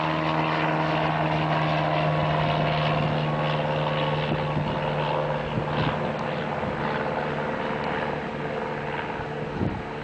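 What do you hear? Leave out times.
Single-engine propeller plane flying low overhead.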